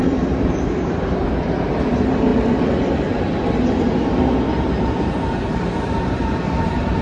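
A Berlin S-Bahn class 481/482 electric train approaching along the platform track over a steady station-hall din, with a thin whine coming in about halfway and growing stronger as it draws nearer.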